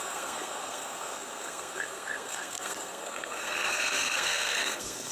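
Steady outdoor hiss by the water, with a few faint short chirps, then a louder rush of noise about three seconds in that lasts about a second and a half and stops suddenly.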